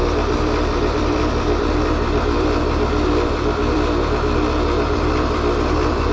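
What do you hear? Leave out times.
R-410A heat pump outdoor unit running steadily, its compressor making a harsh mechanical clatter, like a compressor full of rocks. The technician takes this for an internal mechanical malfunction, with the compressor barely pumping.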